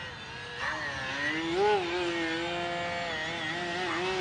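E-flite QQ Edge model aerobatic plane's electric motor and propeller buzzing in flight. The buzz grows louder about a second in and its pitch bends up and down with the throttle, holding steady in between.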